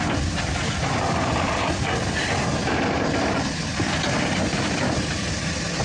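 BR Standard Class 2 2-6-0 steam locomotive moving slowly tender-first, with steam hissing in irregular puffs and a few sharp knocks.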